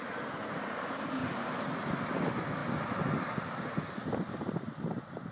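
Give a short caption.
A First Hull Trains Class 180 Adelante diesel multiple unit passing at speed.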